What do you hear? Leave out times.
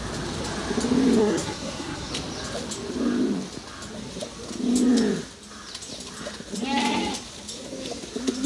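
Domestic fancy pigeons cooing.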